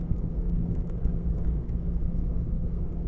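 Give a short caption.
Steady low hum and rumble, even and unbroken, with one constant droning tone.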